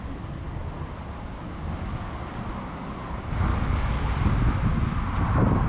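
John Deere 8700i combine harvester's 19-litre six-cylinder diesel running, with wind rumbling on the microphone; the sound gets louder about three and a half seconds in.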